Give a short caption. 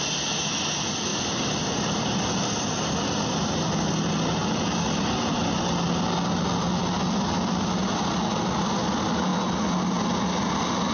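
Boeing 737-800's CFM56-7B turbofan engines running at taxi power as the airliner rolls past: a loud, steady jet whine over a low hum.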